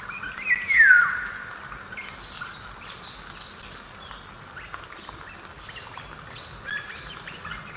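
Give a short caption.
Forest songbirds chirping in many different voices.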